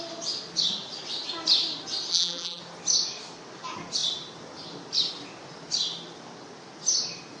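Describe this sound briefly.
A small bird chirping repeatedly.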